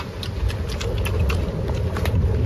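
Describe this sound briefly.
Irregular crisp clicks and crackles of people chewing crispy batter-fried coconut grubs, over a low background rumble.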